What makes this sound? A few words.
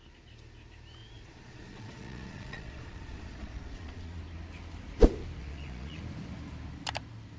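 vehicle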